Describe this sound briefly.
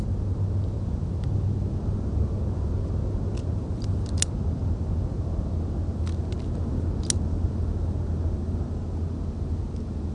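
A steady low rumble, with a few scattered sharp clicks and snaps while a campfire is being lit.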